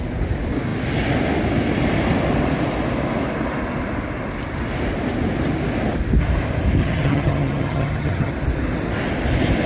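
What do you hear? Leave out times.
Sea surf breaking and washing up on a beach, with wind gusting on the microphone.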